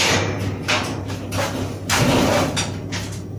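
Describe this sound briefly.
Sheet-metal panels and frame of a dry-filter spray booth being handled and fitted by hand: irregular knocks, bangs and rattles of thin metal.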